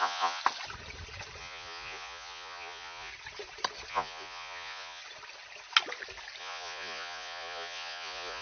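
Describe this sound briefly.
Shallow stream trickling over rocks.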